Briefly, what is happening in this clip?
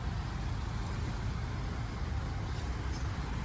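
Heavy diesel earthmoving machinery running, its engine note shifting with load.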